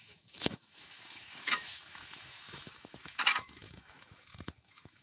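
Rustling and crunching of straw bedding with a few sharp knocks, as livestock and a person shift about on it. The loudest crunch comes about three seconds in.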